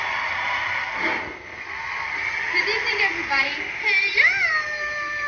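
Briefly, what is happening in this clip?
Speech.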